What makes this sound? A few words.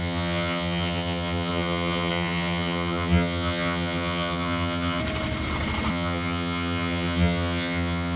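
concrete pump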